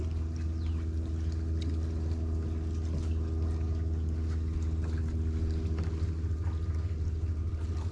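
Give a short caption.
A boat engine running steadily: a low drone with a constant hum above it that holds one pitch throughout.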